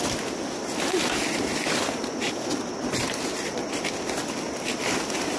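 Footsteps crunching through dry leaf litter, with brush and undergrowth rustling and crackling irregularly.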